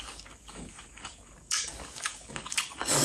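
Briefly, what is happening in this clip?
Close-miked wet mouth sounds of someone eating Korean fire noodles.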